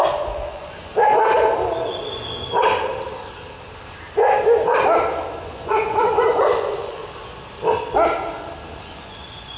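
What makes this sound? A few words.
animal calls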